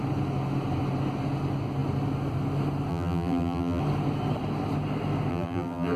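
Ford Transit van's diesel engine running steadily, heard inside the cab together with road noise; its low note drops slightly near the end.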